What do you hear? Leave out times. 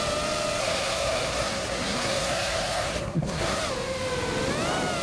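Walkera F210 racing quadcopter's brushless motors and propellers whining, the pitch rising and falling with the throttle.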